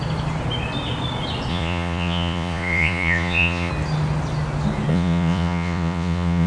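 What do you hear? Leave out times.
Small birds chirping and twittering on and off, over a low steady hum.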